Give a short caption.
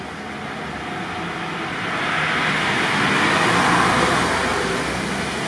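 A passing road vehicle.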